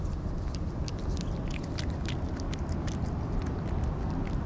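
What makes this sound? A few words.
cat licking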